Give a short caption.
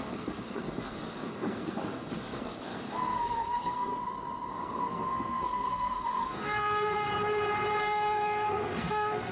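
A train running on the track with a steady rumble and the clatter of wheels over rail joints.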